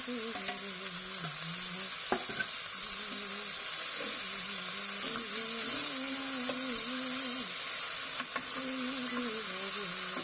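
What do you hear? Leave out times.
Chopped okra frying in a steel pan, sizzling steadily while a spatula stirs it, with occasional sharp clicks of the spatula against the pan. A faint wavering tone runs underneath.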